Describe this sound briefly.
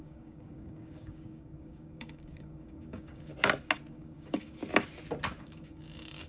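Scattered small clicks and taps over a steady low hum.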